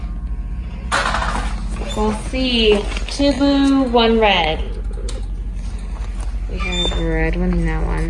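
People's voices talking in a few short, high-pitched phrases that are not made out as words, over a steady low hum.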